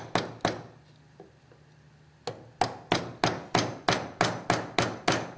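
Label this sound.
mallet and chisel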